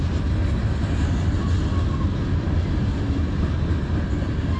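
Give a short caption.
Freight cars of a manifest train rolling past at close range: a loud, steady rumble of steel wheels on the rails.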